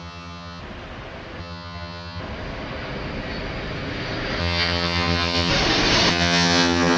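Jet engines of a Cathay Pacific Cargo Boeing 747 freighter on final approach to land, passing low overhead. The engine noise swells from about three and a half seconds in and is loudest near the end, a heavy rush with a thin high whine.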